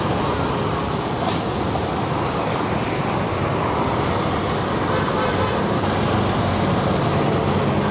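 Steady roadside traffic noise, an even rumble and hiss of passing vehicles.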